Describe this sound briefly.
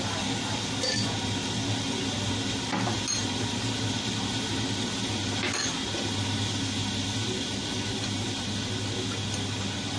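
A plastic spoon clinking against a porcelain bowl while stirring a soy sauce, sugar and cornstarch mixture.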